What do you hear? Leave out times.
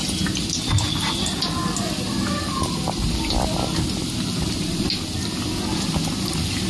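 Besan-battered potato patties deep-frying in hot oil in a steel kadai: a steady sizzle with a few sharp pops.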